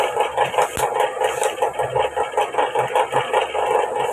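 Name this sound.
phone cover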